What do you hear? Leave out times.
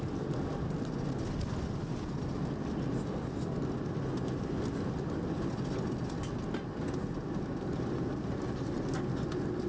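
Cabin noise of an Airbus A300B4-600 slowing down on the runway after touchdown, ground spoilers up: a loud, steady rumble of engines and wheels on the runway.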